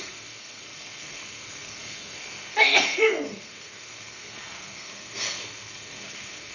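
A woman with a cold or allergies sneezes once about two and a half seconds in: a sharp hiss that breaks into a voiced cry falling in pitch. Shorter breathy bursts come just before one second and about five seconds in, over a steady background hiss.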